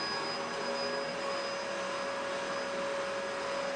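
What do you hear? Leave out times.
Vacuum cleaner running steadily: an even rush of air with a steady motor whine.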